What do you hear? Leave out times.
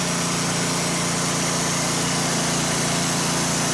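TimberKing 1600 portable bandsaw mill running loud and steady.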